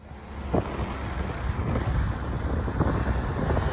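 Low, steady road rumble of a car being driven, heard from inside the car, with wind buffeting on the microphone. It fades in at the very start, and a couple of light knocks sound through it.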